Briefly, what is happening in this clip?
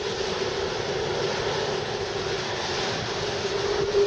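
Boeing 777-300 jet engines running at low thrust as the airliner taxis, a steady whine and rumble.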